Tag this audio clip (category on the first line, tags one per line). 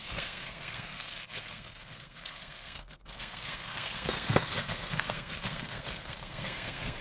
Sound effects > Objects / House appliances
crumble-plastic-bag
plastic-bag
bin-bag